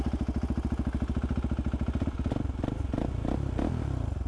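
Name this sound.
motorcycle exhaust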